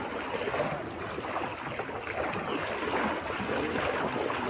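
Floodwater sloshing and splashing steadily as someone wades through it.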